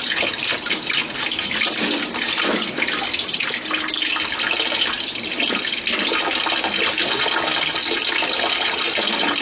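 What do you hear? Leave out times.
Water pouring from the sink's drain tailpiece, with the P-trap off, into a plastic tub below.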